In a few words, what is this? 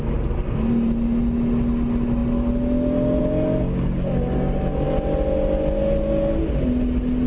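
car engine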